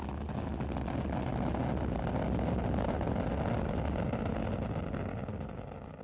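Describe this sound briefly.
Rocket engine firing during stage separation.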